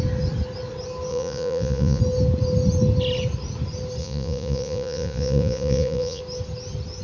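A steady, unbroken droning tone, with birds chirping in a rapid series above it and an uneven low rumble that swells and fades.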